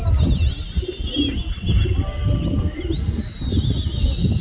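Flocks of domestic pigeons over the rooftops, with high, warbling whistle-like calls over a steady low rumble of wind on the microphone.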